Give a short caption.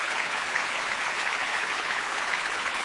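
Large audience applauding.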